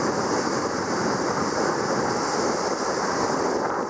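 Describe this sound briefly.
Rushing water and a rider's body sliding down an enclosed tube water slide, heard from inside the tube.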